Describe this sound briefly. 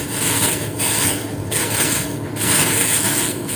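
Thin plastic bag crinkling and rustling in repeated bursts as a block of cheese is unwrapped and handled.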